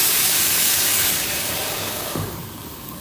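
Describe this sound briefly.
Water poured into a hot oiled pan of frying gyoza hits the pan with a sudden loud hiss and sizzle.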